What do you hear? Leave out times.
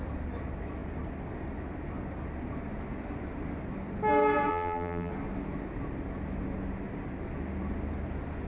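An Alco WDM-3A diesel locomotive passes close by with its engine running.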